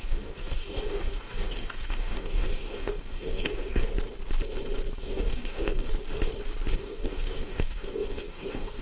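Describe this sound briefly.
Mountain bike riding over a gravel track, heard from a bike-mounted camera: a constant rapid rattling and clatter of tyres on loose stones and the shaking bike and mount, under a steady low rumble.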